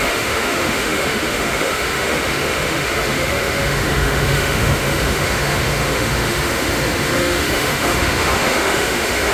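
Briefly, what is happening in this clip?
Riding on a motorbike through town traffic: steady wind and road noise with a low engine hum.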